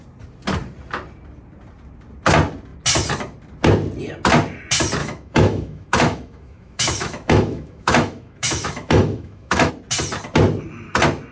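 A quick series of sharp thunks from a chiropractic adjusting table as the chiropractor's hand thrusts drive into the patient's sacrum and lumbar spine. A couple come about half a second in, then they follow roughly twice a second to the end.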